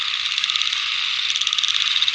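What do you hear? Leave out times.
Dense chorus of frogs calling, a steady pulsing din with no break.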